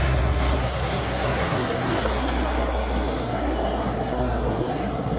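Lockheed P-3C Orion's four Allison T56 turboprop engines at take-off power as it lifts off and climbs away: a steady roar with a low propeller hum, both slowly fading as the aircraft draws off.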